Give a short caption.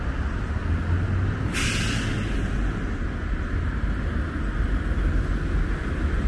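City road traffic passing: car and heavy-vehicle engines and tyre noise.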